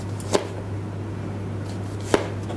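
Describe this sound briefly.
A knife cutting an onion on a cutting board.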